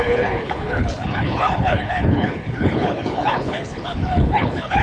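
Several voices overlapping, some drawn-out calls among them, from players and spectators shouting across an outdoor football pitch, over a low outdoor rumble.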